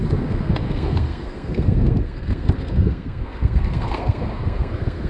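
Wind buffeting the microphone in a low, gusty rumble over the wash of surf on the beach. The sound cuts out for an instant near the end.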